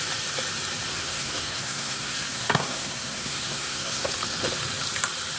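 Diced chicken in sauce sizzling steadily in a frying pan on a gas stove as boxed cream is poured in, with a couple of light knocks around the middle.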